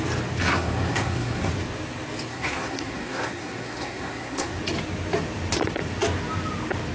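Clam shells clicking and clacking against each other and the pan as a hand moves ingredients among them, scattered clicks with a cluster of louder ones about six seconds in. A low hum underneath drops away about two seconds in.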